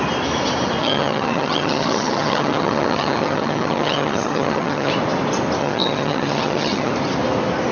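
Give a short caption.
Birds chirping and calling repeatedly in short high notes over a steady background hiss.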